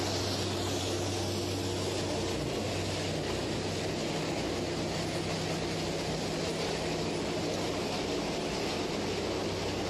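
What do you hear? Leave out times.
Loud, steady industrial machinery noise.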